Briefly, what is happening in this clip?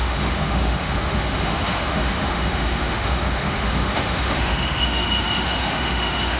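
Jet bridge being driven across the ramp from its control console: a steady rumble of its drive and wheels.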